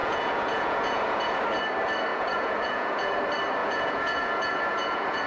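A locomotive running in a rail yard: a steady rushing noise, with faint high metallic ticks repeating about three times a second.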